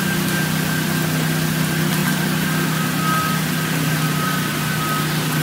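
Steady low mechanical hum of distant machinery, with a faint steady high tone above it and, from about halfway, a short high note repeating about twice a second.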